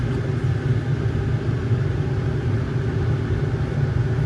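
Steady low mechanical hum of a kitchen fan, with a single short click right at the start.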